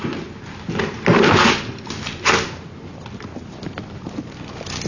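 Horse hooves in the street and footsteps, with two short, louder noisy bursts: the first about a second in, the second about a second later.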